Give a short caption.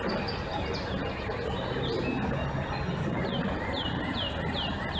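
Small birds chirping over a steady outdoor background noise.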